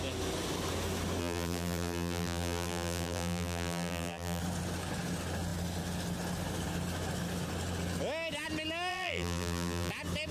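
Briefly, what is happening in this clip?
Kubota combine harvester running steadily while cutting ripe rice: an unbroken low engine drone under the clatter of the machinery.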